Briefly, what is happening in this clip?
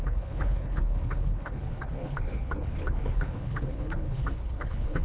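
Semi truck's engine and road noise heard inside the cab while driving, a steady low rumble.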